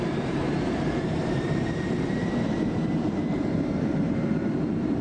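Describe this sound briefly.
Boeing 767 jet engines and cabin noise heard from inside the cabin, a steady loud rumble with a whine.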